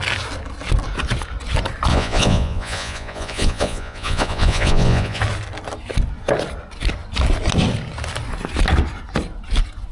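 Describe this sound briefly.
Metal strap buckles on a curtainsider trailer's side curtain being worked by gloved hands: irregular clacks and knocks, with the heavy tarpaulin curtain rustling and scraping.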